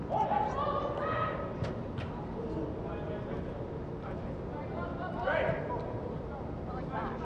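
Players' voices calling and shouting across a large, echoing indoor soccer dome, over a steady crowd-and-room hubbub. A couple of sharp ball kicks sound about two seconds in.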